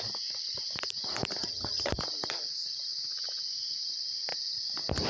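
Steady high-pitched chorus of insects, with scattered sharp clicks and a scuffing rustle near the end.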